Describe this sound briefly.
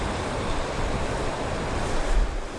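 Steady rushing of a flooded river's whitewater with wind buffeting the microphone.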